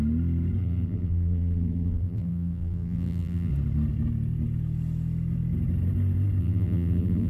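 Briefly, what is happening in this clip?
Swapped 3.5-litre V6 of a six-speed Nissan Maxima with aftermarket headers, heard from inside the cabin pulling hard under acceleration. The engine pitch holds.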